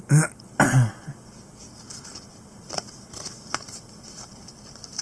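Football trading cards being fanned and slid past one another by hand, with light rustling and a few sharp card flicks about three to four seconds in.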